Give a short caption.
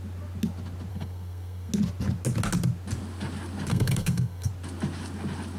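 Typing on a laptop keyboard.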